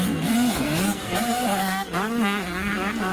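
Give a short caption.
Motocross bike engine revving hard.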